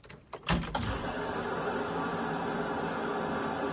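A few small clicks and a sharp knock of the ignition key being worked, then a steady whir starts just under a second in as the truck's electrics come on at key-on.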